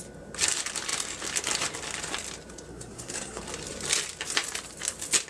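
Costume jewelry (metal chains, beads and baubles) clinking and rattling as a hand rummages through a tangled pile, a dense run of small clicks starting about half a second in, with a brief pause near the middle.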